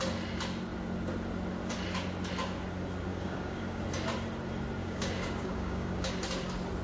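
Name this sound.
chain hoist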